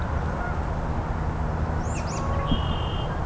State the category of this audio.
Soundscapes > Nature